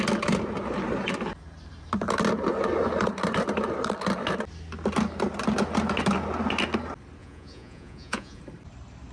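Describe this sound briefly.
Marbles and balls rolling and clattering along the plastic gutter slides and wooden tracks of a marble run, with scattered sharp clicks as they strike and drop.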